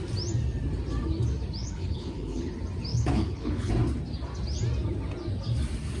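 A bird repeating a short, rising chirp about every second and a half, over a steady low rumble, with one sharp click about three seconds in.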